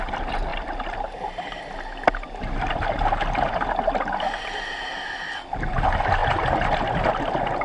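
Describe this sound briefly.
Scuba diver's regulator breathing underwater.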